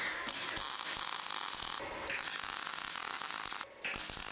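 MIG welder arc crackling as spot welds are laid through drilled holes, fusing a steel support bar to a sheet-metal panel. It runs in three bursts, with short breaks about two seconds in and near four seconds.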